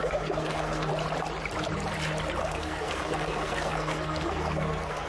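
Flowing river water running steadily, with scattered light clicks over it and a steady low hum underneath.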